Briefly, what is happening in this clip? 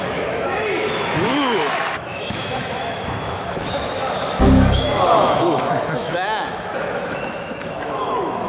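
A basketball bouncing on a hardwood gym floor during a pickup game, with the knocks echoing in a large gym.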